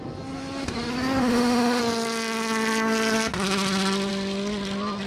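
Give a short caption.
Turbocharged four-cylinder World Rally Car engines at high revs as cars approach and pass on a gravel stage. Each engine note swells as the car nears, steps in pitch at gear changes and climbs again under acceleration.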